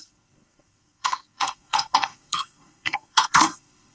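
Computer keyboard typing: a run of about ten key clicks, irregularly spaced, over about two and a half seconds, starting about a second in.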